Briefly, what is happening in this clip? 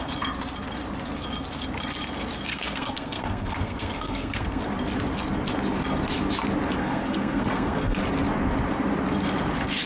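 Old English Sheepdog eating dry kibble from a slow-feeder bowl: a steady run of small crunches and clinks as kibble is nosed around the bowl, with three louder sharp knocks spread through it.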